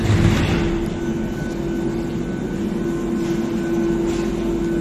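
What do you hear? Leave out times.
Athens Metro line 2 train standing at an underground platform: a steady electrical hum over a low rumble.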